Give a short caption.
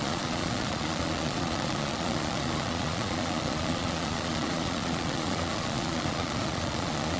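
A large waterfall: a heavy, steady rush of water pouring over a rock ledge and crashing into a foaming pool, loud and unbroken.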